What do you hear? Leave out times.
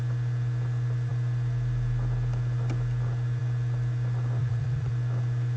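Steady low electrical hum.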